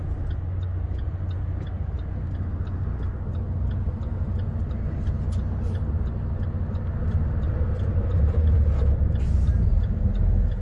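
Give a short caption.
International semi-tractor's MaxxForce diesel engine heard from inside the cab as the truck pulls away and accelerates.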